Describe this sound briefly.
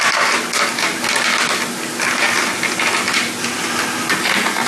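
Hard plastic speaker shells of a 1960s portable record player being handled: a busy run of small clicks, taps and scrapes as a speaker is taken off and its wire pulled free.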